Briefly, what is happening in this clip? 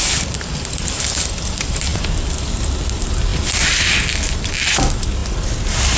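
Spatula scooping thick chocolate mousse from a stainless steel mixing bowl and spreading it over a chocolate cake: a few soft, wet swishes and scrapes.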